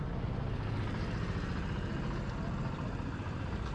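Motorcycle engine running steadily under road and traffic noise.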